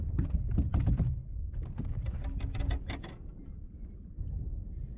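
Baitcasting fishing reel being cranked hard while a bass is reeled to the boat: a rapid clicking rattle in two spells over the first three seconds or so.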